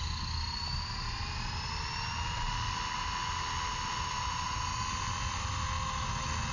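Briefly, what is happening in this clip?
Blade 230S electric RC helicopter spooling up.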